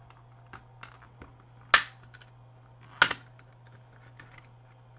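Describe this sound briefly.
Plastic case halves of a Dish Network 21.0 IR/UHF Pro remote being pried apart: irregular sharp snaps of the snap-fit clips releasing, with lighter clicks and rattles of handling in between. A handful of the snaps are much louder than the rest.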